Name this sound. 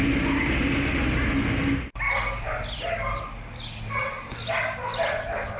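puppy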